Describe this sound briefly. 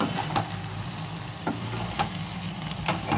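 Wooden spatula stirring and turning biryani rice in a non-stick pan over a steady sizzle of frying. Scattered knocks and scrapes of the spatula against the pan come and go.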